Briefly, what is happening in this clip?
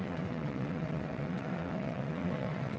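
Tractor engine running steadily under way, heard from inside the cab, with a thin steady whine held above the engine's low drone.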